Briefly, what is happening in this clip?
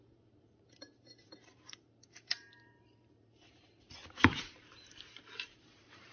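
A stainless squeeze-handle ice cream scoop scraping and packing icy frozen orange sorbet in a plastic food-processor bowl, its spring-loaded release lever clicking. Scattered sharp knocks and clicks.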